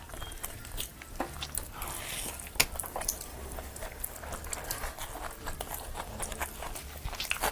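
Close-miked mukbang eating: chewing and lip-smacking as meat and rice are eaten by hand, with many irregular wet clicks and smacks.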